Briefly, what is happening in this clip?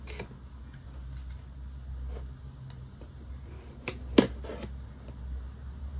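Hands handling a cardboard toy box: scattered light taps and clicks.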